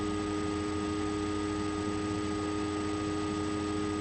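Steady hiss with a constant electrical hum made of several fixed tones, unchanging throughout: the recording's own noise floor, with no other sound.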